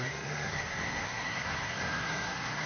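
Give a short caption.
A two-stroke brush cutter engine of about 30cc is pull-started.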